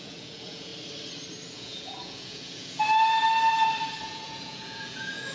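Steam locomotive letting steam hiss steadily from its cylinder drain cocks. About two and a half seconds in, a single loud blast of its steam whistle sounds for about a second, then fades.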